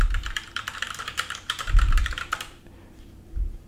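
Fast typing on a computer keyboard, a quick run of key clicks that stops about two and a half seconds in, followed by a few more keystrokes.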